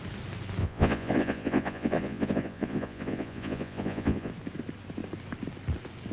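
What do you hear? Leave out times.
A horse's hooves galloping.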